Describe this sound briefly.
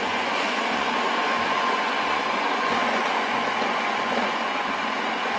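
Electric food processor running steadily at speed, its blade chopping butter into flour and sugar to make shortbread dough; a continuous motor whir with a faint steady whine.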